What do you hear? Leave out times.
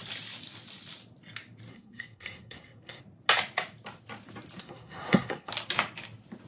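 Small items being handled on a desk: papers and plastic pieces rustling and a scattered run of light knocks and clicks.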